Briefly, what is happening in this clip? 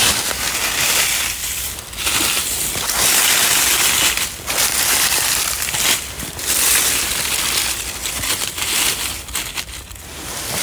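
Dry fallen leaves crinkling and rustling as a hand sifts through leaf litter.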